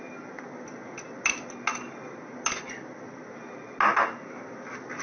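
A metal fork clicking against a wooden bowl while mixing a thick sauce into mayonnaise: a few short sharp clicks, the loudest about four seconds in.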